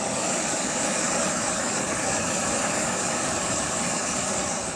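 A tubri (a clay-pot firework fountain) burning at full force, with a loud, steady rushing hiss as it jets a tall shower of sparks.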